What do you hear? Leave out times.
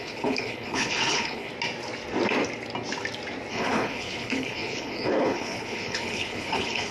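Spoon stirring pieces of beef tripe in water in an aluminium pot: the liquid sloshes and the spoon knocks and scrapes against the pot in a few separate strokes.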